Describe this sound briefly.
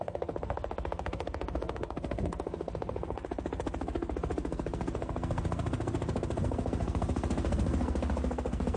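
Light two-bladed helicopter's rotor chopping in rapid, steady pulses over the engine's hum while it carries a slung load.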